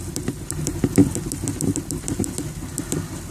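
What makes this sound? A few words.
clicks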